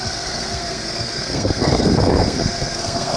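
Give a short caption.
Volkswagen Polo engine idling steadily with the bonnet open.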